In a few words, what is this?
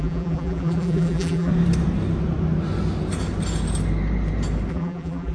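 tool handling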